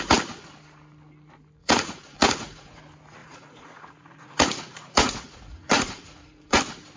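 Handgun shots fired rapidly, nine in all: two in quick succession, two more about two seconds in, a pause of about two seconds, then five at a steady pace a little under a second apart, each a sharp crack with a short ringing tail.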